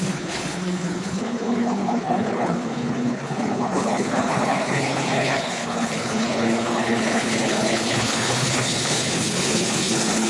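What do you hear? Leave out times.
Several two-stroke racing kart engines running at high revs as the karts race past, their pitch rising and falling with the revs and overlapping.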